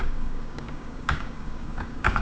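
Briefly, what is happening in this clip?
Typing on a computer keyboard.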